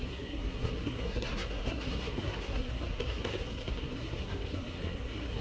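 Fabric rustling as hands shift and press a couch cushion, in clusters between about a half and three and a half seconds in and again near the end, over a steady low rumble of handling noise on a body-worn action camera.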